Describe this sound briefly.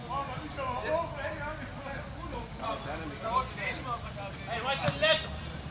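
Voices of footballers and coaches calling out during a training drill, with no clear words, mixed with scattered short thuds and knocks.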